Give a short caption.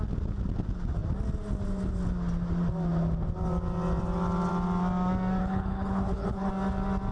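Race car engine heard from inside the cockpit, pulling hard at high revs. The engine note steps down and back up several times through the run as gears are changed and the car brakes and accelerates.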